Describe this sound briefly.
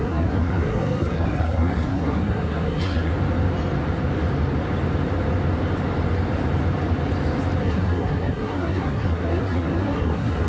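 Airbus A320neo cabin noise in flight, heard from a window seat beside the engine: a steady, even drone of engine and airflow with a strong low rumble.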